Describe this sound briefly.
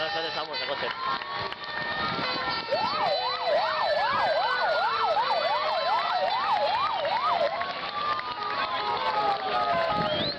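Several ambulance sirens sounding at once as a line of emergency vehicles drives past.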